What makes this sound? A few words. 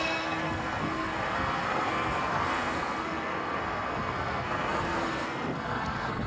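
church bell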